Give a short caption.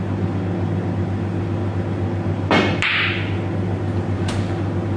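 Snooker shot.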